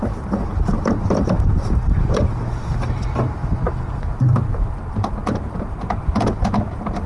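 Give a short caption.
Screwdriver working the diverter valve's fixing screws inside a Vaillant EcoTec Pro 24 combi boiler: scattered small clicks and taps of the tool and gloved hands against the boiler's metal and plastic parts.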